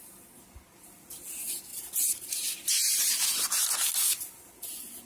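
Lined notebook paper rustling as pages are turned by hand: a run of short rustles over a few seconds, the loudest near the middle.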